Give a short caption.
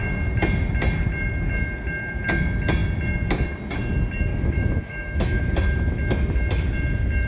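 Freight train of covered hopper cars rolling past: a steady low rumble of wheels on rail with frequent clicks and clacks as the trucks pass over the rails, and a steady high-pitched squeal underneath.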